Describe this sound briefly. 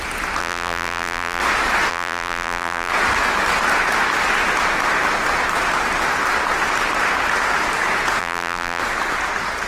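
Audience applauding.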